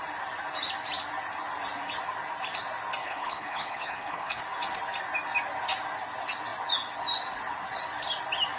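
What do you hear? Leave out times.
A young male kolibri ninja, a sunbird, singing energetically in its cage: rapid runs of short, high chirps and twittering notes, some sliding in pitch, with brief pauses between runs.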